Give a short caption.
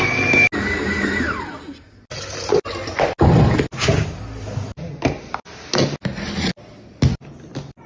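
Stand mixer motor running with a dough hook kneading dough, its whine climbing in pitch as it speeds up, holding.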